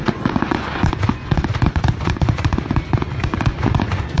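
Fireworks finale: a dense, irregular barrage of aerial shell bursts, several sharp bangs a second with no let-up.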